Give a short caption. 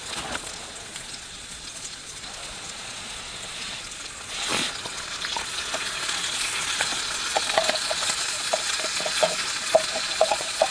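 Chopped meat sizzling in a small steel frying pan over campfire embers, with sharp spits and the scrape of a wooden stick stirring now and then.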